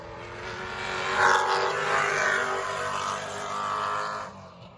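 A historic touring car racing past at speed, its engine at high revs. It builds about a second in, is loudest shortly after, and fades away near the end.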